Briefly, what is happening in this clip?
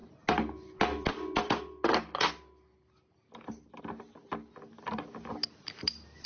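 Metal parts and tools knocking and clinking against an old hammer drill's opened metal gearbox housing as its gear is worked loose and taken out. Two clusters of sharp, ringing knocks.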